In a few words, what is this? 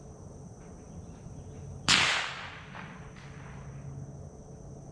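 rifle shot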